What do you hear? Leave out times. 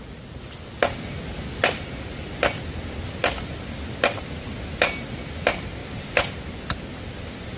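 Repeated sharp strikes of a hand tool on a hard object, about twenty in all.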